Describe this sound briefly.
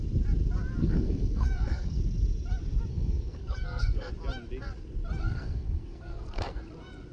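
Repeated short honking bird calls over heavy wind rumble on the microphone.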